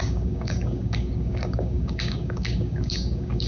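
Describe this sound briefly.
A child biting into and chewing a mouthful of cheesy pizza-boat bread, with a run of short, crisp mouth clicks and crunches.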